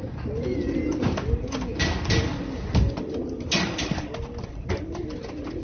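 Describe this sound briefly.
Several Gulwy domestic pigeons cooing over and over, each coo a short rising-and-falling low call. Scattered light clicks and a few brief louder rustles come through between the coos.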